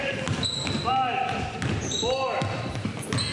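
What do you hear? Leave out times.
Basketball game on a hardwood gym floor: the ball dribbled and bouncing, with players' voices calling out on court.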